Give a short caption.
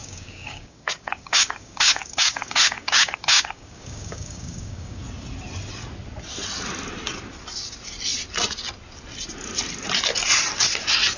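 A finger-pump spray bottle misting water onto a Damascus cleaver blade in a quick run of about seven spritzes.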